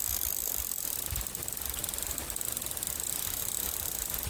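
A fishing reel mounted on a hammer slingshot ticking rapidly as line is wound in, starting a little over a second in and stopping shortly before the end. A steady high hiss and low rumble on the microphone run under it.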